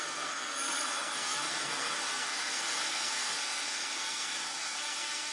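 Revair reverse hair dryer running: a steady rush of air being sucked in through its nozzle and hose as hair is drawn into it.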